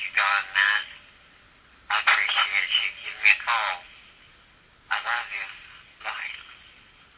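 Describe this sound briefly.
Speech only: a woman's voicemail message, thin and narrow like a phone line, spoken in short phrases with pauses between them.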